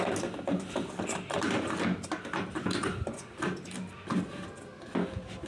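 Plastic drain-pump filter cap being screwed back into its housing on a Samsung front-loading washing machine: a string of light, irregular plastic clicks and scrapes, about one every half second.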